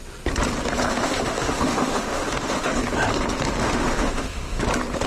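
Mountain bike riding down a dirt trail: steady tyre noise and rattling of the bike over rough ground, with a heavy thud about half a second in and another near the end.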